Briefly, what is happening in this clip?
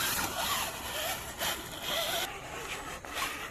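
Electric motor and gears of an RC rock crawler whirring in short bursts that rise and fall in pitch, with clicks and scrapes as it crawls over stones.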